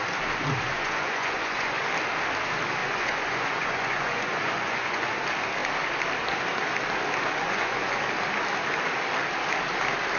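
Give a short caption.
A large assembly of members of parliament applauding steadily for nearly half a minute.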